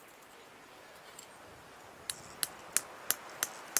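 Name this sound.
clicking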